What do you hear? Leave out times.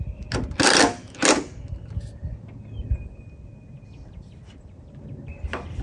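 Cordless drill driving screws into a wooden post in four runs.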